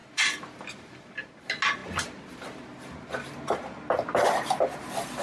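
Wood-shaving bedding and hay being scooped up and pushed around by hand in a plastic hamster cage: dry, irregular rustling and crackling. There is a sharp crackle less than half a second in, and the rustling is busiest in the second half.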